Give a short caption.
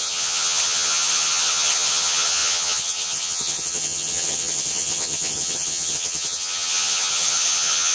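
Band sawmill's blade cutting lengthwise through a teak log: a loud, steady hissing saw noise over the mill's running machinery. Its tone changes abruptly a few times.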